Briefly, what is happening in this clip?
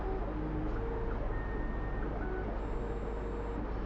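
Xtool automatic key cutting machine cutting a key blade: a steady motor whir with short whining tones that change in pitch as the carriage moves.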